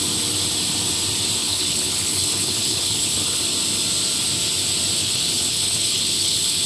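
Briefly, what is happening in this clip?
Steady noise of a running PE plastic pipe extrusion line: a constant rushing hiss over a low machine hum, unchanged throughout.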